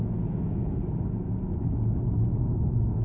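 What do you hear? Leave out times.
Jaguar XF's 3.0-litre naturally aspirated petrol engine growling, heard inside the cabin while driving.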